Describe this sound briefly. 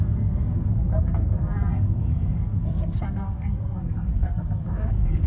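Steady low rumble of road and engine noise inside a moving car's cabin, with a woman talking over it.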